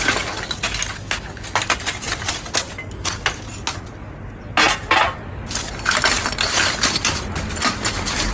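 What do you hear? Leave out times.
Charcoal pieces clinking and clattering as they are dropped by hand into a metal chimney starter, in irregular handfuls.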